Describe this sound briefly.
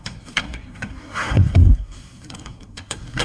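Hand-tool work on an ATV's wiring and bracket.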